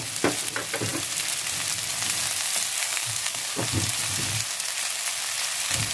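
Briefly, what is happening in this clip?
Cabbage, onion and egg fried rice sizzling steadily in a nonstick frying pan.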